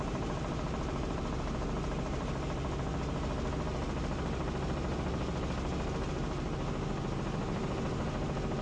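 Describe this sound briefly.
Helicopter in flight: a steady, loud drone of engine and rotor with a fast, even chop of the blades underneath.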